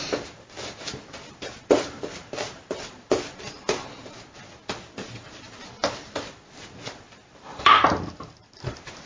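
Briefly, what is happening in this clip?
Shaving brush working lather onto the face and neck: soft, scattered brushing swishes and small clicks.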